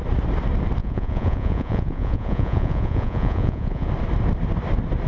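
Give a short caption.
Wind buffeting the microphone of a camera mounted outside on a moving dump truck, over the low, steady rumble of the truck driving at road speed.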